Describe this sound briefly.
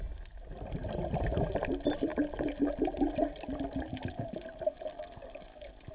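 Underwater sound heard through a camera's waterproof housing: a steady low rumble of water moving past the camera.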